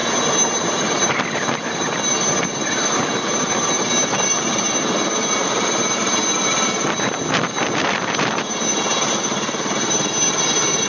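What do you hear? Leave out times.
Helicopter hovering overhead with a load on its long line.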